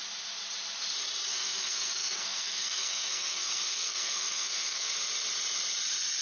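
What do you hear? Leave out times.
Belt grinder's abrasive belt grinding the steel of knife blanks to profile them, a loud steady hiss.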